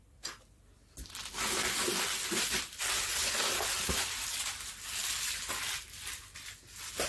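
Packaging crinkling and rustling as it is handled and torn open by hand. The crinkling starts about a second in and runs on with a few sharper snaps.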